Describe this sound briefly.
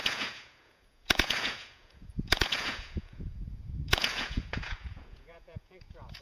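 Gunfire on a shooting range.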